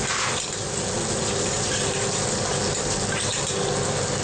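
Scallops sizzling steadily in foaming butter in a stainless steel frying pan while being basted with a spoon. This is the gentle butter-basting stage of cooking them through.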